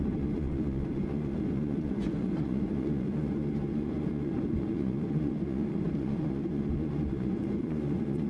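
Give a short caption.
Cabin noise inside a Boeing 737-800 taxiing: a steady low rumble from its CFM56-7B engines at taxi power, heard through the cabin wall.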